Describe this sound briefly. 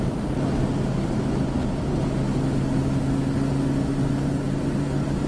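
Fiat Coupe 20V Turbo's inline five-cylinder turbocharged engine running hard under load, heard from inside the cabin.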